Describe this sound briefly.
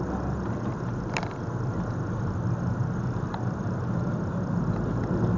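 A car's engine and road noise heard from inside the cabin, growing steadily louder as the car pulls away from a standstill and picks up speed.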